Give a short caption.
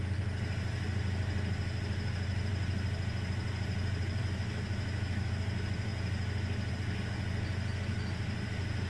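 1968 Scharpf Elektronica 2920 washing machine running with a steady low hum.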